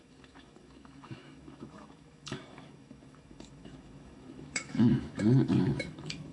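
A person chewing a mouthful of food with soft wet mouth sounds, with one sharp click about two and a half seconds in. About four and a half seconds in comes a short voiced sound from the eater, the loudest thing heard.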